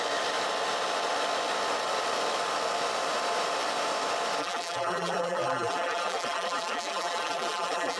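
Hair dryer running steadily on its low setting, blowing hot air onto clear packing tape to soften its adhesive.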